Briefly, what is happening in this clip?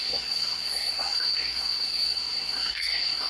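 A chorus of cricket-like insects trilling steadily at several high pitches, some voices dropping out and coming back, with faint ticks and clicks scattered through.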